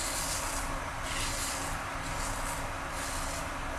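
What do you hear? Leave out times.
Merkur 34G double-edge safety razor with a Rapira blade scraping through stubble in many short strokes, each a crisp rasp.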